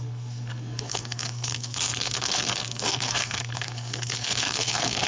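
Hockey card pack wrapper being torn open and crinkled in gloved hands: a dense run of crackling and rustling that starts about half a second in.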